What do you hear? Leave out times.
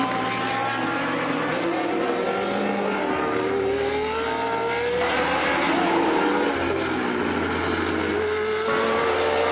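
1980s Formula One cars with Cosworth DFV V8 engines running at racing speed, the engine note climbing and dropping again and again as the cars accelerate through the gears and pass by.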